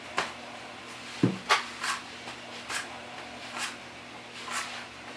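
Playing cards being handled and dealt face up onto a cloth close-up mat: a run of soft, short card snaps and slaps about a second apart, with one duller thump about one and a half seconds in.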